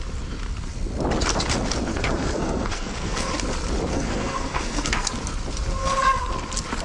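Mountain bike riding over a rough dirt trail: tyre noise and wind rumble on the camera microphone, with frequent rattles and clacks from the bike over the ground. It gets busier about one and a half seconds in, and a faint whirring tone comes and goes.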